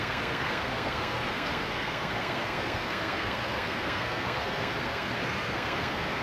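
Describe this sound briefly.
Steady rush of wind noise from a Zenith CH 650 B light aircraft in flight, with no clear engine note above it. Three louder wind buffets hit the microphone.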